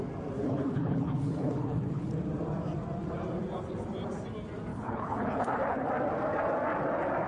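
F-16 fighter jet engine heard from the ground, a steady rushing roar that swells louder and brighter about five seconds in as the jet passes, with onlookers' voices mixed in.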